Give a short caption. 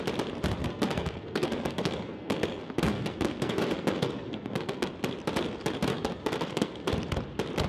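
Fireworks display.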